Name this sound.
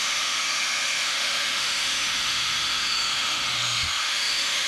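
angle grinder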